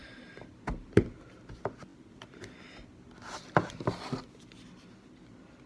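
Green slime being set down and handled on a wooden tabletop: scattered soft taps and clicks, then a short cluster of sticky pops and taps about three seconds in as fingers press into it.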